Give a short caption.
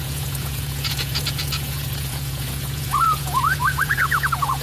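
Juvenile white-rumped shama (murai batu trotol) singing in bursts of rapid trills and warbled phrases, with a buzzy rattle early on. Behind it is the steady splash of running water and a low hum.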